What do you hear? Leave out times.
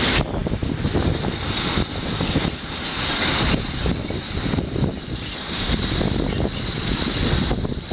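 Freight train of hooded wagons rolling over a railway bridge, its wheels clattering on the rails, heavily mixed with wind buffeting the microphone.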